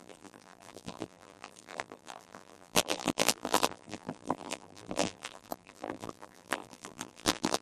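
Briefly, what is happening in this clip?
Irregular clicks, taps and knocks of hands and a cordless tool working over a car's engine bay, with parts and fasteners being handled and set in place during reassembly.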